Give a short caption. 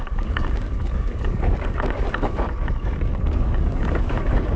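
Wind buffeting the camera microphone over the rumble and rattle of a mountain bike descending a rocky dirt singletrack, with frequent knocks as the tyres hit rocks and roots.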